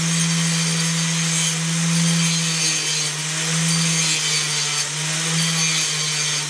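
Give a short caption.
Angle grinder clamped as a bench grinder, its motor running with a steady whine.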